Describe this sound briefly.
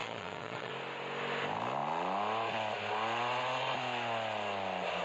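Car engine through an aftermarket racing muffler, revved over and over while standing.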